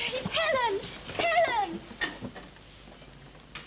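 A girl crying out twice in distress: two high, wavering cries in the first two seconds, each falling in pitch, followed by a few short, sharp sounds.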